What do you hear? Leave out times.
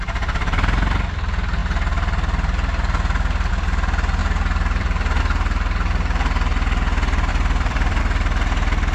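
Hattat 4x4 tractor's diesel engine running steadily under load while the tractor works over a rough obstacle, with a few brief knocks.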